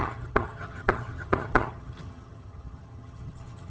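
Chalk writing on a blackboard: a quick run of short taps and scrapes through the first two seconds as a word is chalked, then it goes quieter.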